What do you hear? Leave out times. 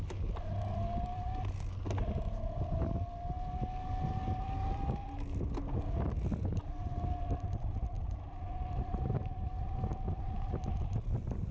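Electric mountain bike's motor whining under pedal assist.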